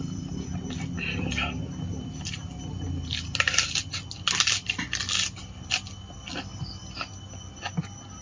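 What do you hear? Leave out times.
Someone eating spicy instant ramen noodles.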